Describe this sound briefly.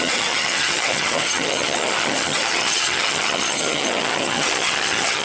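Electric train passing a level crossing at close range, its wheels clattering over the rails in a loud, steady rush.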